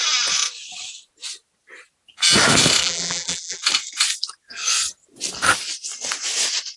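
Irregular crunching and rustling noises close to a microphone, with the loudest burst about two and a half seconds in, followed by a string of short scrapes.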